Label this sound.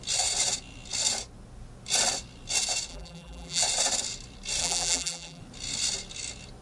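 servo motor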